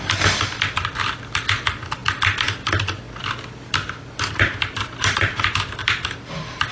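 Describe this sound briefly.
Fast typing on a Royal Kludge RK61 60% mechanical keyboard.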